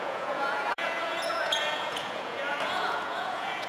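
Futsal ball bouncing and being kicked on the hard floor of a sports hall, among shouting voices that echo in the hall. The sound cuts out for an instant about a second in.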